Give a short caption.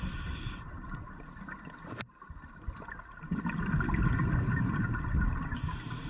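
Scuba diver breathing through a regulator underwater.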